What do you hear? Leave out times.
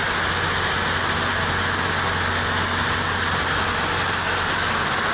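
Steady outdoor background roar, an even noise with a low hum underneath, unchanging throughout; no flapping or motor sound from the robotic bird stands out.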